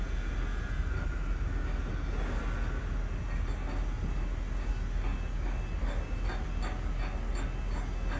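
Mobile crane's diesel engine running steadily, with a run of short metal clanks, about three a second, starting about halfway through.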